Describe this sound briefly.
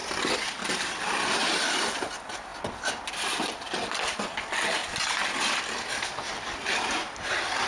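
Ice skate blades scraping and carving across rink ice, with sharp clacks of a hockey stick striking the puck and knocks of the puck hitting the boards or net.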